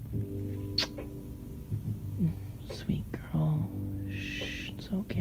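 A woman's voice making soft, wordless comforting sounds in several held, steady-pitched hums, broken by a few short mouth clicks. A brief hushing hiss comes about four and a half seconds in.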